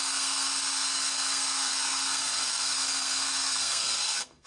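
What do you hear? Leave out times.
Cordless drill with a 3 mm bit drilling a pilot hole through the sheet-steel side panel of a VW Transporter T6 van, running at a steady pitch.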